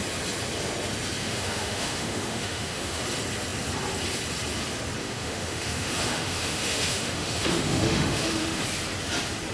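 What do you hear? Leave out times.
Peppercorn A1 Pacific steam locomotive 60163 Tornado passing with its train of coaches: a steady rumble of wheels on the rails.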